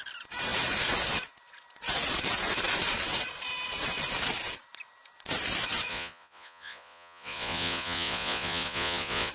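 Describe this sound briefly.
Woodturning gouge cutting a spinning persimmon blank on a lathe.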